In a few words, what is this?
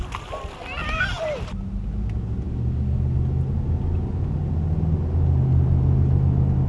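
children, car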